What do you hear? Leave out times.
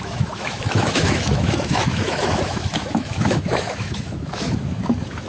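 A small boat on the open sea, with water noise and wind buffeting the microphone.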